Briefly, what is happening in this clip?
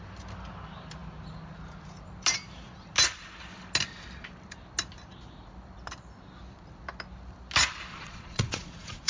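Hammer blows on a handled cold cut (blacksmith's cold chisel) driving it through cold eighth-inch steel flat bar: about fifteen sharp metallic strikes at uneven intervals, some ringing briefly.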